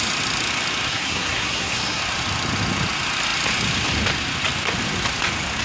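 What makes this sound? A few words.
footsteps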